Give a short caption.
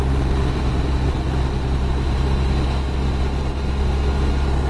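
BMW R1200RT's flat-twin boxer engine running at a steady cruise, heard from the rider's seat with wind rush.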